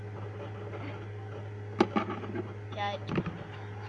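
A steady low hum, broken about two seconds in by a sharp click, followed by short bits of a voice and a knock a little after three seconds.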